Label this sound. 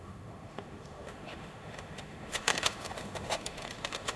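plastic bag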